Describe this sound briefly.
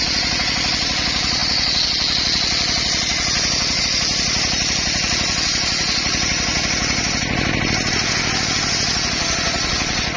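Engine-driven circular saw bench ripping timber: the engine runs steadily under load while the blade cuts along the wood with a high hiss.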